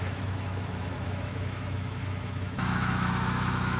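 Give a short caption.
Truck engine running steadily at idle.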